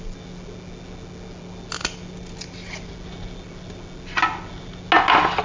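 Drumstick (moringa) pods being peeled and snapped by hand, giving a few short crisp rasps and snaps, the loudest just past four and a half seconds in. A faint steady hum runs underneath.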